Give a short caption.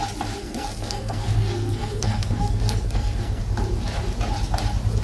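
Urad dal and mustard seeds frying in hot sesame oil in a kadai, sizzling steadily with scattered small pops, while a wooden spatula stirs and scrapes them around the pan.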